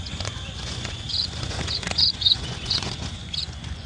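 Caged munias, mostly Javan munias, giving short high-pitched chirps, a few each second at irregular intervals.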